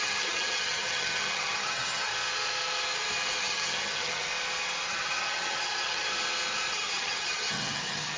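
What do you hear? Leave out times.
Eureka Forbes robotic vacuum cleaner running, a steady whir of its motors with a faint high whine.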